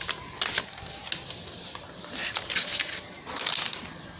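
Handling noise: scattered light clicks and paper rustles from a receipt and a handheld phone, with a louder cluster of clicks nearly four seconds in.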